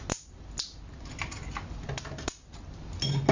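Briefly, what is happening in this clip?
Side cutters snipping the nickel connecting strips between 18650 lithium-ion cells, with irregular clicks and clinks as the cells are handled and pulled apart.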